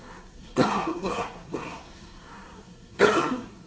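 A person coughing: a run of three coughs about a second in, then one more about three seconds in.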